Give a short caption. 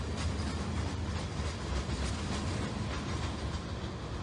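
Freight cars rolling past.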